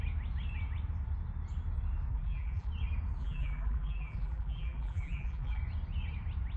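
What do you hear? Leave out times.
Small birds chirping in quick, irregular short calls over a steady low rumble.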